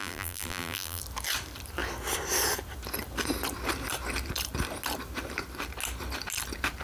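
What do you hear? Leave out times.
Close-miked crunching and chewing of an open-faced sandwich on toasted bread topped with cucumber slices. Crisp crunches come one after another.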